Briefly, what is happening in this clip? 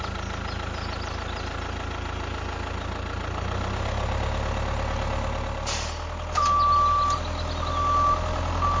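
Heavy vehicle engine running steadily.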